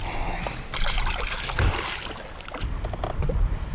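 Small waves lapping against a fishing boat's hull with a low wind rumble. About a second in comes a short splash as a released crappie drops into the water, and a sharp knock follows a moment later.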